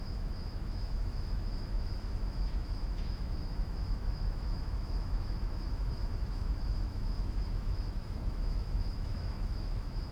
Punto Franco Nord, Trieste, Italy - night ambience
night ambience at former stables building
(SD702, NT1A AB)
10 September 2013, 00:30